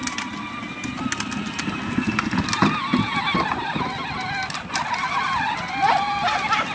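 Battery-powered John Deere Gator ride-on toy's electric drive running with a steady whine, its pitch wavering at times as it moves and turns.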